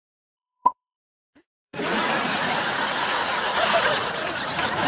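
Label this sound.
laughter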